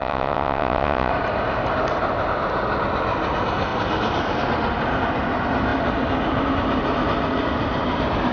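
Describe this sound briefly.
Steam locomotive working in the distance with a steady rushing noise.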